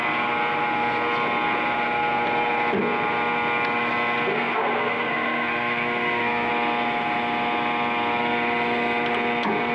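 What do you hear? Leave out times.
Clausing Boravia SUS63H2000 engine lathe running at a steady speed: a constant whine made of many pitches at once, with occasional light clicks.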